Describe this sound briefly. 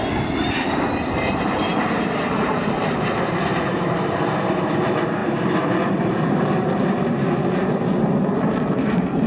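Avro Vulcan XH558's four Rolls-Royce Olympus turbojets running loud as the delta-wing bomber flies past and climbs away.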